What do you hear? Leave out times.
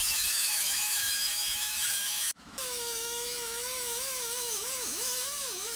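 Electric angle grinder cutting steel in two long runs.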